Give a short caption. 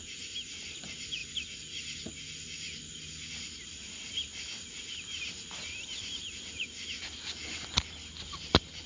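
Young chickens peeping in chorus, many short high chirps overlapping.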